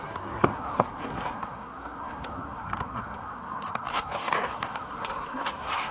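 Scattered small clicks, rustles and scrapes over a steady hiss: someone getting into a car's driver's seat and handling the camera phone.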